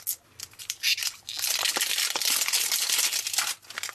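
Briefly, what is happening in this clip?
Plastic wrapper being peeled and torn off a 5 Surprise toy ball, crinkling.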